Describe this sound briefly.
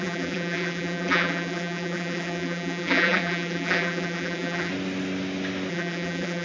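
Steady low hum of room equipment, with a few short knocks and clatters.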